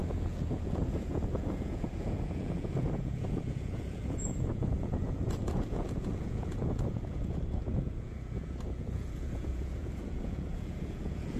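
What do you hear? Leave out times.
Motorcycle engine running steadily at low riding speed, its pitch stepping up and down a little as the throttle changes.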